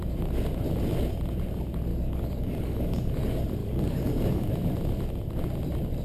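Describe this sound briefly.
Inside the cabin of a 2010 Volvo B7RLE single-deck bus on the move: the steady running noise of its six-cylinder diesel engine mixed with tyre and road rumble.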